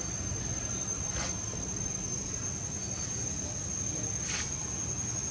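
Insects droning with one steady, high-pitched whine, over a low rumble. Two brief soft noises come about a second in and again near the end.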